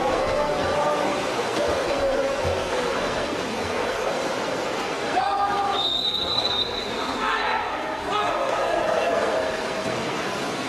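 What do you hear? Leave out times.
Referee's whistle sounding three short blasts.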